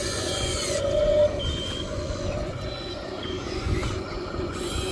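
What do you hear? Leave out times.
Radio-controlled model excavator running its motors as the arm and house swing, a fast mechanical whirr with short beeps.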